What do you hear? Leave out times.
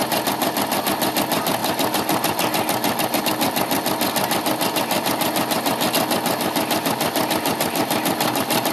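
Brother SE425 computerized embroidery machine stitching a design, its needle running in a rapid, steady chatter without a break.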